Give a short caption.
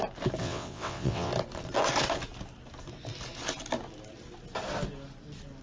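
Crinkling and tearing of packaging as a trading card box is opened by hand and a foil-wrapped pack is pulled out.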